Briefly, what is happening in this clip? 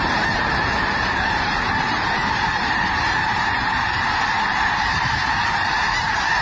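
A huge flock of snow geese honking all at once as they lift off.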